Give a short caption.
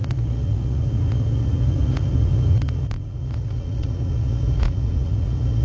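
Airliner jet engines heard from inside the cabin, spooling up to takeoff thrust.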